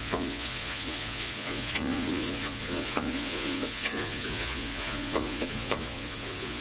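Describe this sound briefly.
Onions, beans, chillies and tomato sizzling in hot oil in a karahi while a spatula stirs them, with frequent clicks and scrapes of the spatula against the pan.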